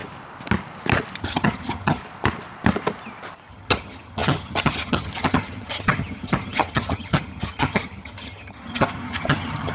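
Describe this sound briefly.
Basketball dribbled hard on a concrete driveway.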